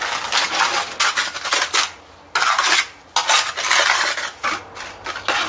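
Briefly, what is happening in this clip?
Dry decomposed-granite soil being poured and scraped with a steel trowel over old clay roof tiles set on edge, a gritty scraping with small clinks of grit and metal on tile.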